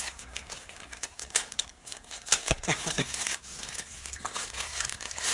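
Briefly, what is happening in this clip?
Packaging being handled: a plastic bag crinkling and rustling, with cardboard box sounds, as a new motorcycle-type engine cylinder block is unwrapped. Irregular crackles throughout.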